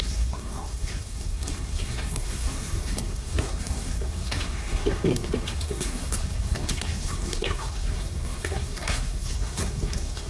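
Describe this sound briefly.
Close-miked wet mouth sounds: licking and sucking on a chocolate lollipop coated in whipped cream, full of small sticky clicks and smacks, with the lollipop stirred in whipped cream in a plastic bowl. Underneath runs a steady crackling fire sound with a low rumble.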